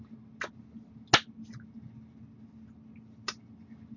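Hands striking and tapping each other while signing in sign language: four short, sharp claps or taps, the third, about one and a half seconds in, the loudest, over a steady low hum.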